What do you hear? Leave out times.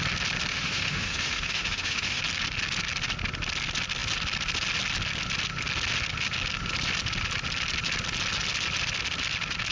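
Cruiser motorcycle riding at a steady cruise: the engine runs evenly under a constant rush of wind and road noise.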